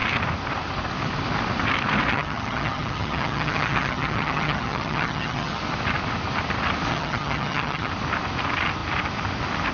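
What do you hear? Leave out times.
Wind buffeting the microphone of a moving motorcycle, a steady rushing noise with the machine's road noise under it.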